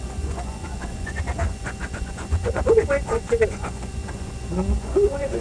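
A dog panting in quick, rhythmic breaths, with faint indistinct voices, over a steady low rumble.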